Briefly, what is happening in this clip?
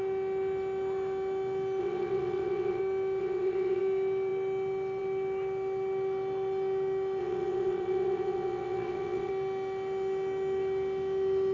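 Civil defence air-raid siren sounding in a test.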